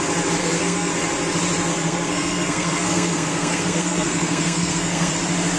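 Steady drone of a running blower fan: an even low hum with a hiss over it that does not change.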